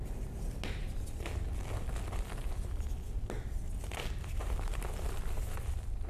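Gym chalk crushed and crumbled by hand, with a few sharp cracks and a soft crackle of crumbling chalk in between.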